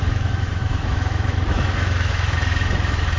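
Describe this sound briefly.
Small motor scooter's engine running steadily as it rides along a road, heard from the pillion seat with a heavy low rumble of wind on the microphone.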